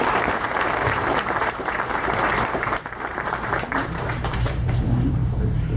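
Audience applauding with many hands clapping, fading out about three seconds in.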